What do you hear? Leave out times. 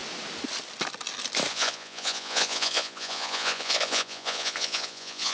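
Dry fallen leaves crackling and rustling.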